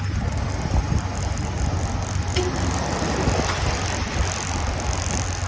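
Steady wind rush and low rumble on the microphone with tyre and road noise from a moving electric scooter at about 25 km/h, with no engine note.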